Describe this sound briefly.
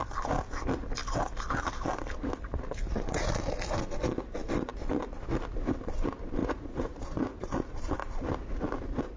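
Someone biting and chewing frozen shaved ice: a steady run of close-together crisp crunches and cracks.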